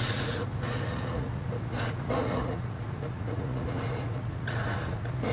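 Felt-tip marker drawing on a sheet of paper on a wooden table, a series of short, faint strokes.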